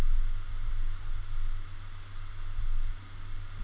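Steady low hum with a faint hiss underneath: the background noise of the recording, with no other sound.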